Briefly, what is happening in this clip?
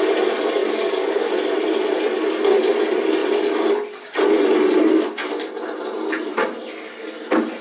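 Clothes being washed by hand in a bucket of soapy water: irregular sloshing, squeezing and splashing.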